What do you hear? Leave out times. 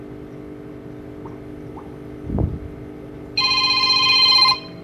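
Steady low hum with a few knocks.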